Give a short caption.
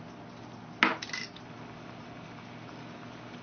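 Broth with pork simmering in a nonstick frying pan.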